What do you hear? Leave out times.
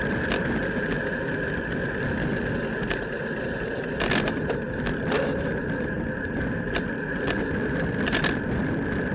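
Wind buffeting the microphone and tyre-on-asphalt rumble from a camera mounted on a racing bicycle at speed.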